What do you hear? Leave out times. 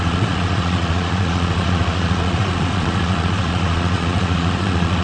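Steady background hum and hiss of room noise, like a ventilation or air-conditioning fan.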